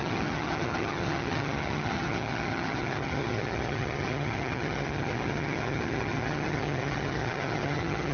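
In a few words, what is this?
traffic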